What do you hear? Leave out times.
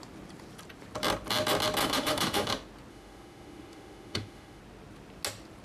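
A 1937 Torpedo 15 portable typewriter's carriage mechanism being worked by hand, giving short bursts of rapid metallic ratcheting clicks.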